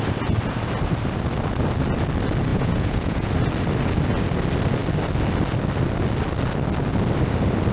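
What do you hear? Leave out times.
A Thai longtail boat's turbocharged Isuzu 4JJ four-cylinder diesel, bored out to 3.4 litres, running hard at full speed, loud and steady, with wind on the microphone and the rush of spray.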